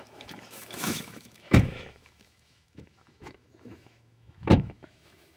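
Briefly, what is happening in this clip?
Car doors being shut.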